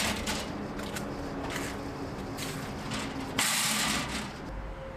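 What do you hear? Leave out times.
Steady low drone of city traffic, with a few short hissing bursts.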